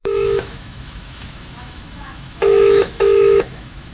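British telephone ringing tone heard on an outgoing call, not yet answered. The tail of one ring comes just after the start, then a double ring near the end: two short bursts of the steady purring tone close together.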